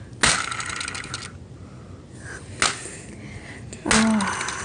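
Plastic BeanBoozled game spinner being flicked: sharp clicks, two of them followed by a fast rattle of ratchet clicks that slows and dies away within about a second.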